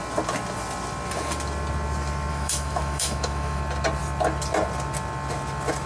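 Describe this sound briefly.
Hand-tool work on a small engine: scattered sharp metal clicks and taps as a nut driver fits and tightens screws on the engine's cover, over a low steady hum.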